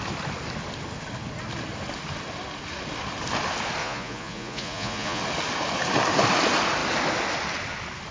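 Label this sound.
waves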